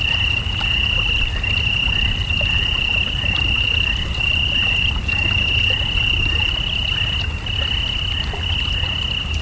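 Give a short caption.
Chorus of calling animals: a steady, unbroken high trill.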